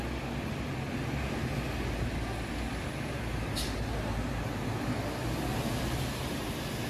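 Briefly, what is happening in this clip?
Steady city road traffic noise from passing cars.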